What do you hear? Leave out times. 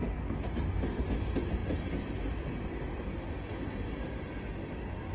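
Freight train cars rolling past at close range, steel wheels rumbling and clacking over the rail joints.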